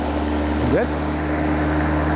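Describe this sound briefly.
Makita four-battery cordless lawn mower's electric blade motor starting up and running with a steady hum.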